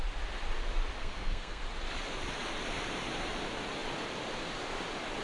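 Ocean surf breaking and washing up a sandy shore in a steady rush, with wind rumbling on the microphone.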